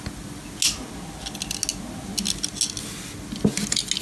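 Handling of small die-cast model cars: faint clicks, one sharp click about a second in as the Ford Mustang model's opening bonnet is snapped shut, and a dull knock near the end as a model car meets the wooden table.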